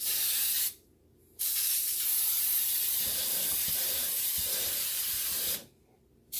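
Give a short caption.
Aerosol cooking spray hissing from the can into a bundt pan to grease it, in three bursts: a short one.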